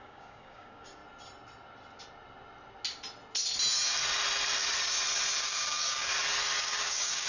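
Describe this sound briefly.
A few clicks and knocks as a bar clamp is worked.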